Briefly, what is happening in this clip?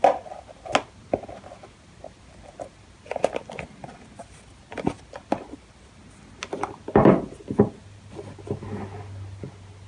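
Handling noise from a pair of leather Adidas Predator Absolute football boots: irregular rustles, creaks and light taps as hands work the fold-over tongue and strap, with a few sharper knocks against the table.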